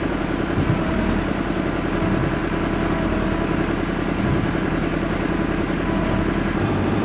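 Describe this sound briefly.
Engine-driven vertical TMR feed mixer wagon running steadily, a constant machine hum.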